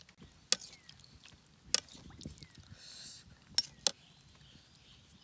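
Eating sounds from a plate of papaya salad with shrimp: soft chewing and handling of the food, broken by four sharp clicks or crunches, the last two close together.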